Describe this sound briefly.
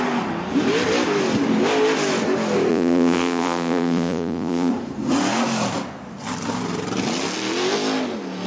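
Pro2 off-road race truck's LSX V8 engine revving hard on the track, its pitch rising and falling again and again as the throttle is worked.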